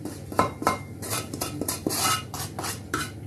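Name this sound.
spatula scraping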